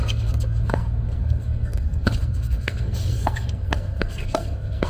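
A pickleball rally: the hard plastic ball is struck back and forth with paddles and bounces on the court, giving a string of about eight sharp pops at uneven intervals of half a second to a second.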